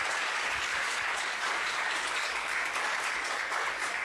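Audience applauding to welcome the speakers, steady clapping that starts to fade near the end.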